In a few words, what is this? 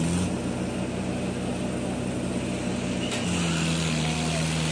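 tractor engine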